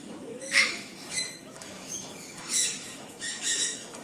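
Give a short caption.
Parrots in an aviary giving short, harsh squawks and chirps, several times.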